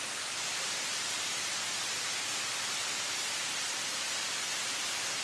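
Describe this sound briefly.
Loud, steady hiss that stays the same throughout.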